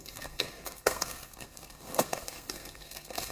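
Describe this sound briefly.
Packaging crinkling and rustling as a Blu-ray SteelBook is unpacked by hand.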